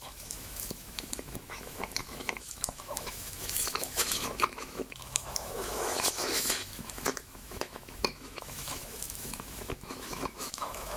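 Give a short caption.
Close-miked chewing of soft, creamy tiramisu cake, with a dense run of short, sharp mouth clicks and smacks.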